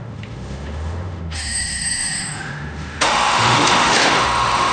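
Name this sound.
doorbell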